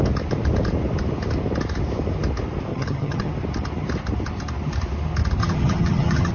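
Dry hay rustling and crackling in quick irregular clicks as a bale is pulled apart by hand, over a low rumble that swells and dips.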